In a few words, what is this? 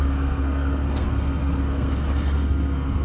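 grinder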